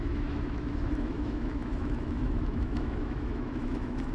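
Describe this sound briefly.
Electric scooter riding along a street, heard from its handlebars: a steady rumble of tyres on asphalt with a motor hum that drifts slightly in pitch as the speed changes.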